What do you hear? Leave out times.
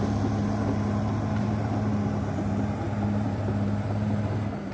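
Caterpillar D6R XL crawler dozer's diesel engine running steadily as the dozer pushes brush and felled trees with its blade.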